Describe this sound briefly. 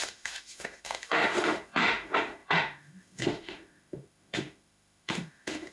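Tarot cards being handled on a wooden table: a run of irregular card slaps, riffles and taps as the deck is shuffled, cut and set down.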